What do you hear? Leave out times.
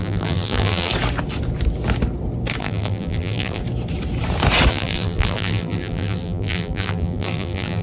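Vinyl LP jackets in plastic sleeves being flipped through in a record bin: irregular crinkling and rustling of the plastic, with short knocks and scrapes as the records knock together.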